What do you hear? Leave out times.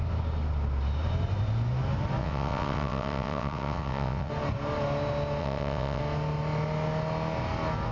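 Ferrari Mondial's V8 engine with a Magnaflow muffler, heard from the engine cover while driving.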